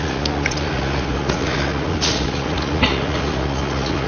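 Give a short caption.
Fingers mixing and squishing soft khichdi on a plate, with small wet clicks and smacks over a steady low hum.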